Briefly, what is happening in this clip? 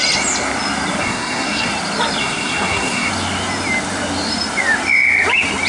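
Small birds chirping and trilling over a steady background hiss.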